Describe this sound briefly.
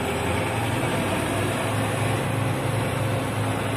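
Truck engine running steadily while the truck moves slowly, heard from inside the cab, with a low, even hum.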